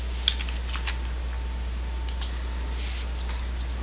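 A few faint, sparse clicks of a computer keyboard and mouse as a search term is typed and submitted, over a low steady hum.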